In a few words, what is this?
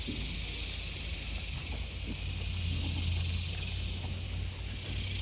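insects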